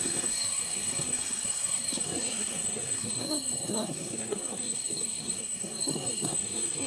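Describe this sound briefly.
Heavy X8 coaxial octocopter hovering: its electric motors and propellers give a steady high whine with a few wavering tones as the motors correct. Strong, gusting wind buffets the microphone with an uneven low rumble.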